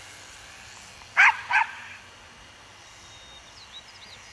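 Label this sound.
dog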